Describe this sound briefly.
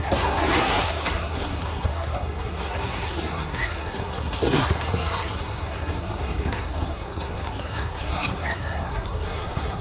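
Water splashing and sloshing as a swimmer hauls himself out of a river onto a wooden jetty.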